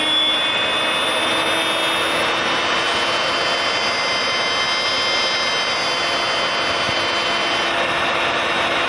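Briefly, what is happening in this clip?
GARTT HF6000S1 1220Kv brushless helicopter motor spinning a turbocharger compressor wheel at speed: a high, steady electric whine over a rush of air.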